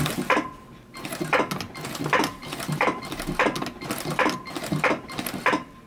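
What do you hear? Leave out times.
Brother single-needle, needle-feed industrial sewing machine stitching heavy denim in short, slow bursts.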